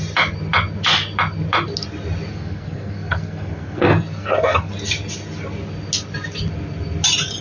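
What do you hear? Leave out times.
Knife and utensils clinking against a dessert tray and dishes as a tray dessert is cut and portioned.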